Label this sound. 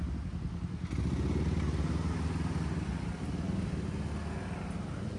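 scooter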